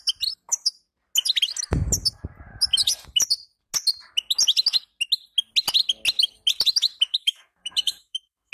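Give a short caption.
European goldfinch twittering: rapid high chirps in dense bursts with short pauses, the excited 'betbeta' chatter of goldfinches. A few brief low thuds come through at intervals.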